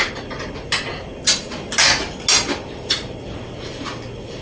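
Metal fork and spoon clicking lightly against a ceramic plate: about six short, faint clicks over the first three seconds, then quiet.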